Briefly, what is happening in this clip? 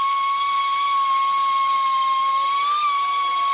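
A small high-speed motor runs with a steady high-pitched whine.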